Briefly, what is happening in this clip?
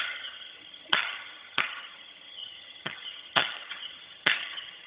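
Chopping into bamboo with a blade.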